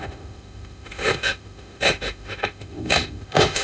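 Scissors snipping through folded paper in several short, faint cuts, with a sharp click near the end.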